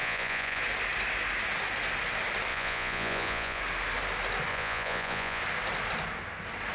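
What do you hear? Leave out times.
Model passenger train running along the layout track.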